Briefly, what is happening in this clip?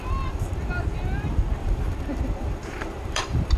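Open-air ballfield ambience with a steady low rumble and faint distant voices.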